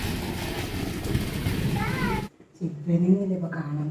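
A steady hiss of background noise, with one short rising-and-falling call about two seconds in. It stops abruptly and gives way to a person's voice.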